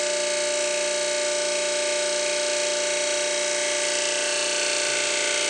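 Electric power unit of a Custom Machine D165 hydraulic hose crimper running with a steady hum while the dies close on a half-inch hose fitting during a crimp.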